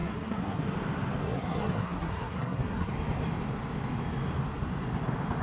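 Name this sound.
excavator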